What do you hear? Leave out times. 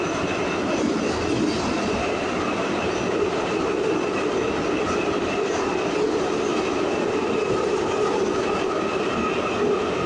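Metro train of type 81-540.7/541.7 running at speed through the tunnel, heard from inside the carriage: a loud, even rumble of wheels on rail with a steady whine over it.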